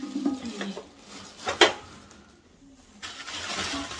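An electric contact grill and its metal cooking plates being handled: one sharp clack about two seconds in, then crinkling plastic wrapping from about three seconds in.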